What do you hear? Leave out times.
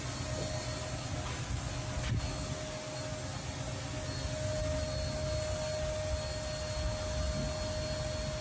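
Electric paint sprayer running continuously, a steady motor whine over the hiss of spraying.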